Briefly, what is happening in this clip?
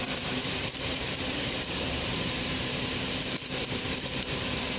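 Steady mechanical hum with a constant low tone from a 240A three-side-seal packing machine running, with light crinkling and clicks of small plastic salt sachets being handled.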